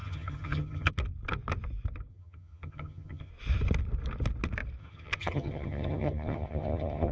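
Water splashing and thrashing against a plastic kayak, with many sharp knocks and clatters on the hull and paddle over a heavy, deep rumble of the camera being jostled in the boat. The noise cuts off suddenly at the end.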